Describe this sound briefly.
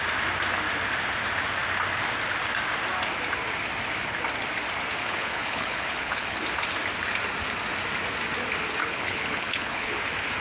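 Heavy rain falling steadily, with individual drops striking close by among the continuous hiss.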